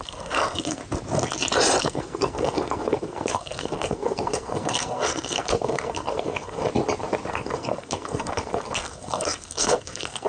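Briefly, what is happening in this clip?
Close-miked biting and chewing of fried chicken drumsticks dipped in cheese sauce: irregular crisp crunches of the skin and chewing.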